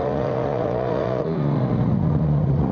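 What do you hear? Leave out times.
Racing lawn tractor's engine heard from on board, revving up and down in long swells.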